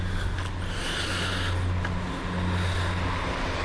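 Steady low hum of the Audi A4's 1.8-litre turbocharged four-cylinder petrol engine idling.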